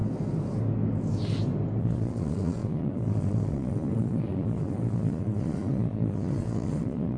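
A drawing compass scraping steadily on a sheet of paper as its drawing point is swung round to trace a circle.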